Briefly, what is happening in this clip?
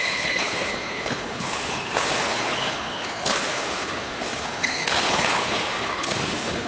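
Badminton rally: repeated sharp racket strikes on the shuttlecock at an irregular pace, with the players' footwork on the court, ringing in a large sports hall.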